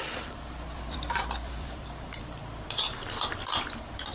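Spoons and forks scraping and clinking against plates and dishes as a meal is eaten: a brief, loud scrape at the start, then scattered sharp clinks, more of them towards the end.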